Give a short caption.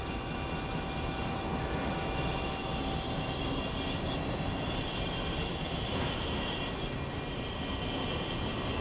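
Machinery running in a machine shop: a steady mechanical drone under a high-pitched whine that gets a little louder.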